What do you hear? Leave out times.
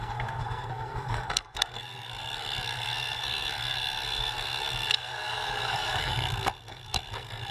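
Steady wind rush and tyre noise from a bicycle rolling along cracked asphalt, picked up by a GoPro on the bike, with a few knocks as the bike goes over bumps.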